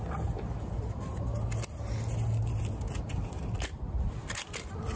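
Leather drawstring pouch being opened and its kit rummaged through by hand: rustling handling noise, with a few sharp clicks and knocks about three and a half to four and a half seconds in.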